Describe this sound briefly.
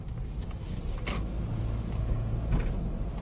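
Inside a 2011 Toyota Prius on the move, its 1.8-litre four-cylinder engine misfiring on cylinder 1 with a knocking rattle.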